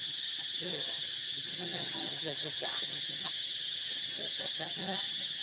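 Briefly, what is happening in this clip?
Steady high-pitched insect chorus that carries on without a break, with faint, scattered short sounds at lower pitch in several brief clusters.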